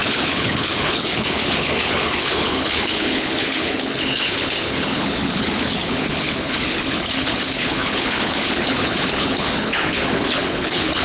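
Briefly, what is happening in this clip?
Eddy current separator running, with a dense, steady clatter of shredded aluminium profile and plastic pieces rattling off the machine, over a low hum.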